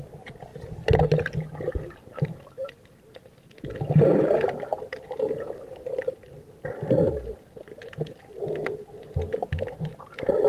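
Muffled underwater gurgling and bubbling from a camera held under the sea surface, coming in irregular bursts every couple of seconds with quieter gaps between.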